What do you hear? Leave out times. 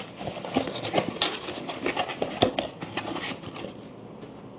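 Metal camera cage parts and their packaging being handled by hand: scattered clinks and knocks of metal.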